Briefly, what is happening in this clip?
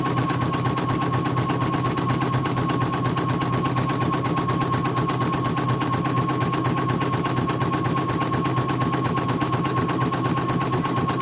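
CNY portable embroidery machine stitching at speed: a fast, even clatter of needle strokes over a steady whine.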